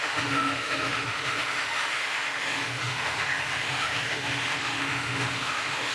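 Electric jigsaw running steadily and cutting as it is fed along an aluminium guide track, a continuous motor hum under a hissing, buzzing blade noise.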